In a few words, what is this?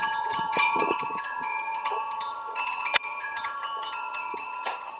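wind chime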